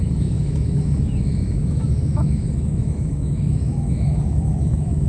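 Outdoor ambience: a steady low rumble and a steady thin high tone, with a few faint short squeaks from a baby monkey.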